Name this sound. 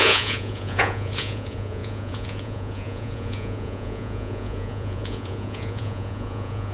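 plastic wrapper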